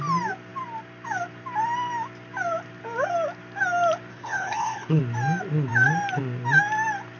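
Beagle puppy whining and whimpering as it is dosed by mouth with a dewormer dropper: a steady string of short, high cries, about two or three a second. A low drawn-out sound comes at the very start, and low wavering sounds follow about five and a half seconds in.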